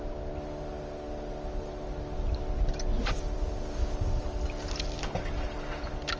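A motorboat engine running steadily on the river, with a few short sharp clicks from about three seconds in.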